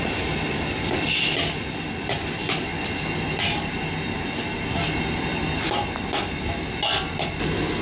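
Metal spatula scraping and knocking against a wok, irregular sharp clacks every half second to second, as charred tomatoes, chilies and shallots are stirred in hot liquid, over a steady sizzle.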